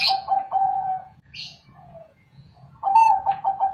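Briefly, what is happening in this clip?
Bangkok-type zebra dove (perkutut) cooing.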